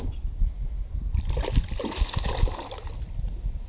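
A hooked bass splashing at the water's surface beside the boat: a short splash at the start, then a longer bout of splashing from about a second in. Low wind rumble on the microphone runs underneath.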